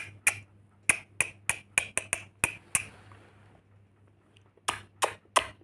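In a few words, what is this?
lorikeet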